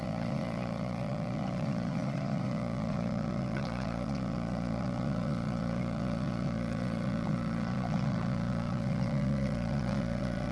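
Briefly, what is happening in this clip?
Boat motor running at a steady speed, a constant hum that does not rise or fall.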